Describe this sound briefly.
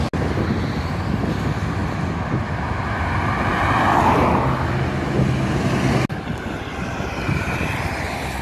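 Diesel engine of a heavy truck loaded with bricks pulling away and accelerating.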